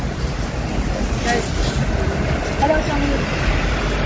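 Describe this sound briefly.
City street ambience on a handheld camera mic: steady low rumble of wind on the microphone and traffic.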